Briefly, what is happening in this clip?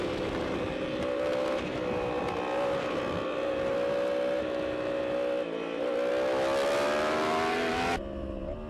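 Onboard sound of a sport motorcycle's inline-four engine at track speed under heavy wind rush, the revs rising and falling through throttle and gear changes.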